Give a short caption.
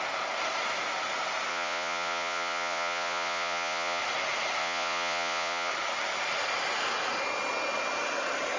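Conair hand-held hair dryer running steadily, blowing hot air onto crayons to melt them.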